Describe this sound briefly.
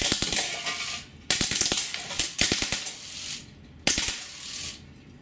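Drozd Blackbird BB machine gun on high-pressure air firing four short bursts of steel BBs.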